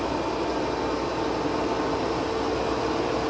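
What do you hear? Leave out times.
McCormick X5.35 tractor's diesel engine running steadily with its PTO-driven DELEKS ALCE offset flail mulcher spinning and shredding tall grass.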